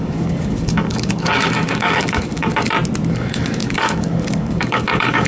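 Light metallic clinks and scrapes of steel lock picks and a tension tool against a laminated steel padlock as they are handled. The sounds come in a few short bursts through the middle and near the end.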